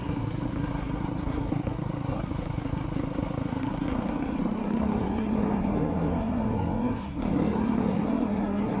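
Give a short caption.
Dual-sport motorcycle engine running under way, its pitch climbing under throttle and dropping back several times as the rider shifts or eases off, over a steady rush of riding noise.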